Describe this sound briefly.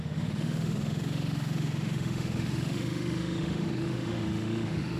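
A kitchen knife chopping on a wooden cutting board, a run of sharp irregular knocks and clicks.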